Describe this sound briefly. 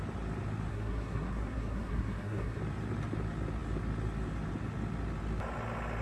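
Diesel engines of a mini excavator and a four-wheel-drive farm tractor running steadily while pulling a hedger truck out of deep mud. The engine sound changes abruptly a few times as separate clips are cut together.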